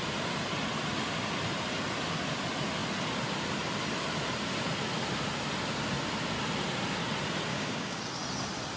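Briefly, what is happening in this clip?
Steady rush of fast-flowing water in a river gorge, an even hiss with no breaks.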